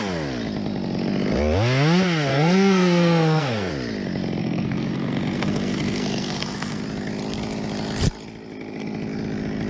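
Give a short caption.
Stihl MS 200T two-stroke top-handle chainsaw revving in short rising-and-falling bursts.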